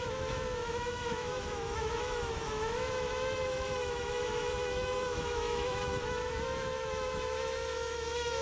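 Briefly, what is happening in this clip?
FPV quadcopter's electric motors whining, heard from the camera on the quad itself. The pitch rises and falls with the throttle and holds fairly steady through the later part.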